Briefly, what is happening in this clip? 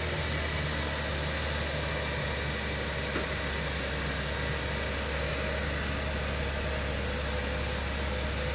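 Small SUV's engine started up with a brief flare.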